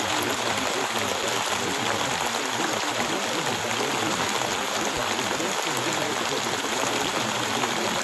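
Steady recorded rain: an even, unbroken hiss of falling rain with no single drops or pauses standing out.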